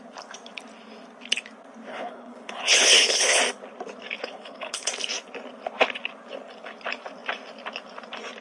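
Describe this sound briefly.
A person eating creamy carbonara spaghetti: wet chewing and small mouth clicks, broken by several loud slurps as forkfuls of noodles are sucked in.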